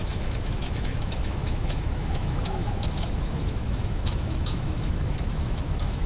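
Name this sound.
clicks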